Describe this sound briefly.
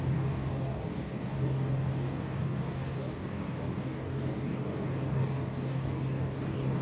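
Steady low drone of a boat's engine over the wash of water.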